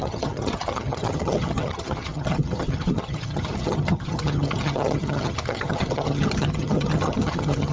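Roman legionary reenactors marching in formation on a gravel path: many footsteps crunching and knocking, with armour and shields clanking as they move.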